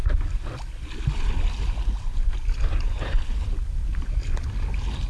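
Water splashing and dripping from a double-bladed kayak paddle's strokes, with a few sharper splashes standing out, over a steady low rumble.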